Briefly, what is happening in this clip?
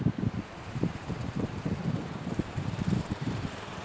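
Wind buffeting the camcorder microphone in irregular low rumbling gusts.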